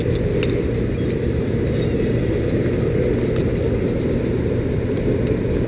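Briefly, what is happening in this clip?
Steady low rumble of river water pouring out below a hydroelectric dam, with a steady low hum under it and a few faint clicks.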